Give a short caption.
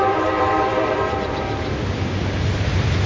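Diesel locomotive chord air horn sounding long blasts.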